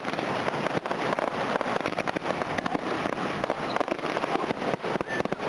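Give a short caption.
Aerial fireworks display: shells bursting and crackling in a dense, unbroken barrage, one report running into the next.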